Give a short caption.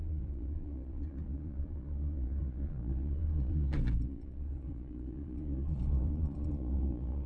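Road noise of a car driving at highway speed, heard from inside the car: a steady low rumble of tyres and engine.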